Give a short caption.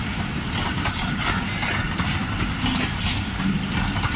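Diesel locomotive engine idling steadily with a constant low hum.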